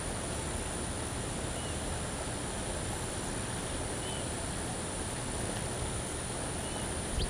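Steady outdoor hiss with a thin, steady high whine, over which faint short bird chirps come three times, and a single sharp tick sounds near the end.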